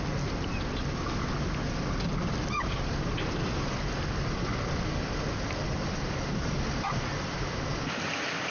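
Outdoor wind rumble on the microphone, with a couple of short bird chirps, one about three seconds in. The low rumble cuts off suddenly about eight seconds in.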